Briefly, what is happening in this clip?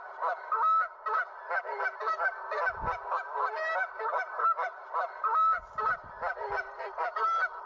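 A flock of geese honking continuously, with many calls overlapping into a steady clamour. Now and then a low rumble of wind or handling sits under it.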